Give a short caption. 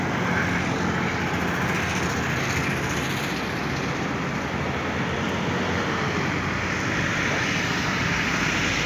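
Road traffic: cars and motorbikes passing on a city road.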